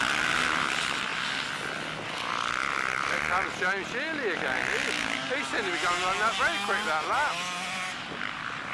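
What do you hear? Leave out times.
Motocross bikes racing past in waves, their engines rising and falling as each one passes, under a race commentator's voice over the public-address loudspeakers.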